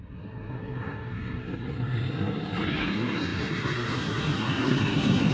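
Airplane passing by: its engine rush swells steadily louder while a high whine slowly falls in pitch.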